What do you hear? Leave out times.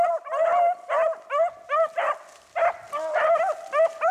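A pack of beagles baying together on a rabbit track, several hound voices overlapping in quick, continuous bawls.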